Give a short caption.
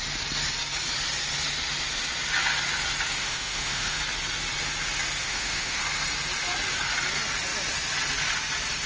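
Fire sprinkler head on a short riser pipe discharging, a steady loud hiss of water spray under system pressure after its heat element was set off with a torch.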